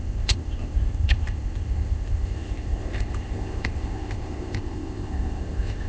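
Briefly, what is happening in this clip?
A truck's engine idling with a steady low rumble, while chopsticks click and tap against metal and plastic lunch containers many times at irregular intervals.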